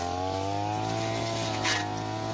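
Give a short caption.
Stihl brush cutter engine running at high revs, its pitch sagging and recovering as the blade bites into brush.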